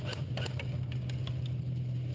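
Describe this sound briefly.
Airsoft gunfire.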